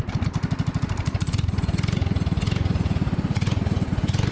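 Small air-cooled single-cylinder go-kart engine with a homemade exhaust pipe running steadily, an even rapid chug of firing pulses, a little louder from about one and a half seconds in.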